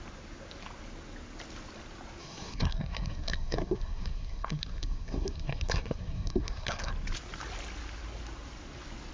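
Muffled underwater sound with bubbles popping, starting suddenly about two and a half seconds in and cutting off abruptly about four and a half seconds later. Before and after it, the faint steady hiss of a quiet indoor pool hall.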